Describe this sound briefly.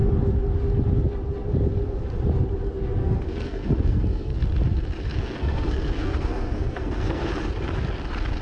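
Wind buffeting the microphone of a camera on a moving bicycle, mixed with the rolling noise of the tyres on the path. The sound is a steady, dense rush.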